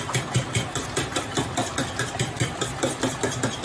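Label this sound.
fork whisking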